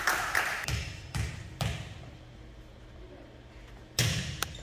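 Volleyball thuds echoing in a gym: three quick ones about a second in, then a louder single one a little after four seconds.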